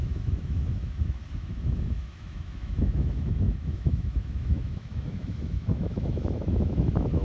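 Wind buffeting the microphone: a low, ragged rumble that rises and falls in gusts.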